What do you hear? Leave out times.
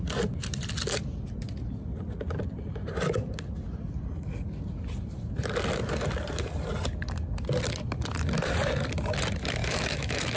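Clear plastic bags crinkling and rustling as the parts of a dent repair kit are handled and unpacked, in irregular spells. Scattered light knocks.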